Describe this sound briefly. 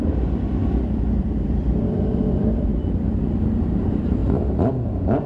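Motorcycle engine running on the road, a steady low rumble.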